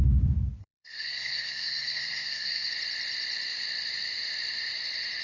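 The low rumbling tail of a final drum hit dies away in the first second. Then faint crickets chirp: a steady high trill with a quick, regular pulse.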